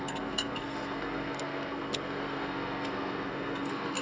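Tractor engine idling steadily, with a few light clicks.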